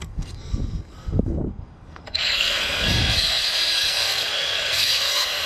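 A few knocks of metal pieces being handled, then an angle grinder starts about two and a half seconds in, runs loud and steady with a high whine, and winds down with a falling pitch near the end.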